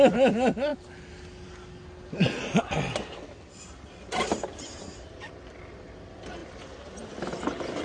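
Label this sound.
RC car motor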